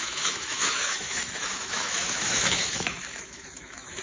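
Tissue paper rustling and crinkling as it is pulled out of a leather ballet flat and handled, dying down after about three seconds.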